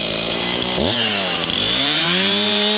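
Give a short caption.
Stihl Farm Boss two-stroke chainsaw cutting firewood.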